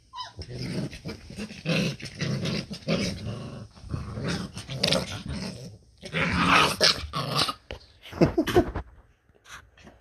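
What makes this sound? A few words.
puppy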